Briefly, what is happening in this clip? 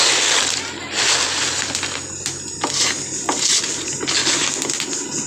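Air blown through a pipe into a leaf-fired clay stove in several breathy rushes.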